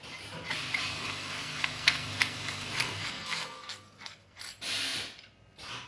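Brass connector being screwed by hand onto the metal lance tube of a mortar spray gun: quick metallic clicks and scraping of the threads, with a short louder rub about four and a half seconds in.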